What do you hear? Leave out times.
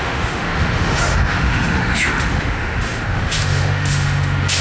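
A low mechanical hum that steps up and down in pitch a few times, with scattered light clicks and knocks.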